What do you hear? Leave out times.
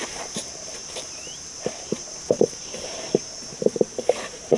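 Hands kneading a stiff flour dough.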